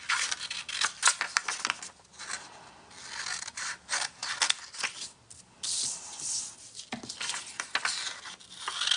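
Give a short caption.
Scissors cutting through plain white paper in an irregular run of snips, with the paper rubbing and rustling as it is handled and turned between cuts.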